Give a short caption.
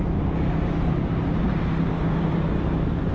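Steady engine and road noise of riding along a busy city street in traffic, with a few short vehicle horn toots.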